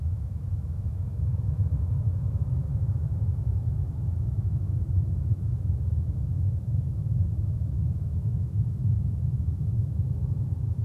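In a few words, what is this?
jet airliner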